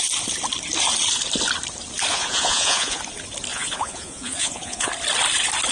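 Shallow muddy water splashing and sloshing irregularly as a fish thrashes near the surface and bare hands grab at it.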